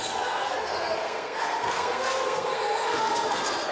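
A basketball being dribbled on a hardwood court over the steady crowd noise of an arena.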